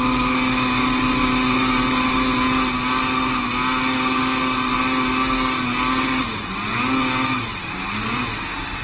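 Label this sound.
snowmobile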